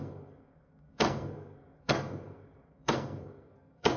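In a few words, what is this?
rifle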